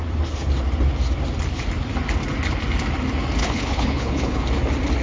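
Steady low rumble, with faint scattered clicks and rustles from small valve-kit parts being handled.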